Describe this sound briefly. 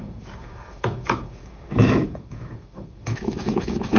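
Handling noises as the small motor-generator bracket and toothed drive belt are fitted on the steam engine's wooden base.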